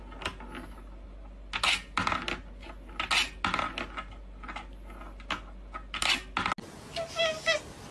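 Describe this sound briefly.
A cat batting a small ball around a wooden and wire ball-track toy: irregular sharp rattling clicks of the ball against the track.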